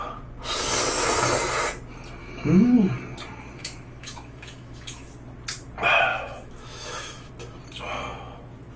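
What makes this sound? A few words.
noodle slurping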